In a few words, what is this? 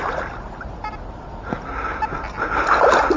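water splashing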